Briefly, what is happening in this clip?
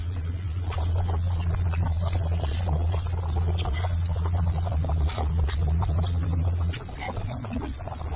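Forest insects buzzing in a steady high-pitched drone.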